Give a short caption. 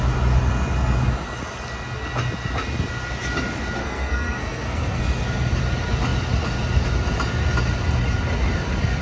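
A passenger train running by.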